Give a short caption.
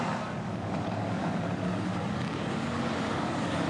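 Dirt-track stock car engines running hard around the oval, loud and rising and falling in pitch as the cars pass.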